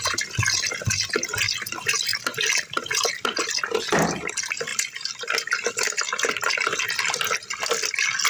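Watery cream, buttermilk and ice sloshing and splashing in a clay pot during home butter-making, with many small irregular splashes and one louder splash about four seconds in.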